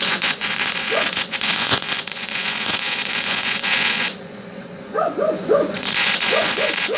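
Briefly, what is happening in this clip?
Semi-automatic (MIG) welding arc on steel pipe, crackling and hissing in two runs.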